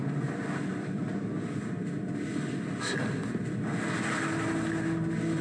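A steady, low rushing background noise with a faint steady tone coming in during the second half.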